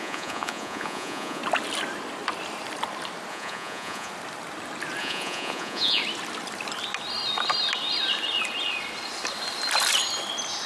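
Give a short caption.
Creek water running steadily, with scattered splashes and a few sharp clicks as a brown trout is handled in the shallows.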